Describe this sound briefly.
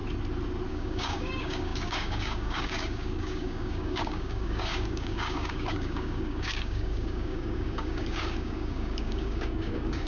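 Septic vacuum truck's engine and suction pump running with a steady low drone while it sucks out a septic tank.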